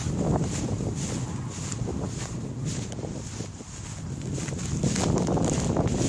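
Wind buffeting the microphone, with footsteps and rustling as someone walks along a dirt path through dry grass.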